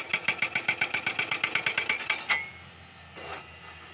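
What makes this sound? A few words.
hydraulic breaker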